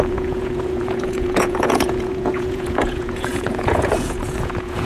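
A bass boat's livewell being opened in the rain: a faint steady hum, a few soft knocks and splashes, over light rain patter.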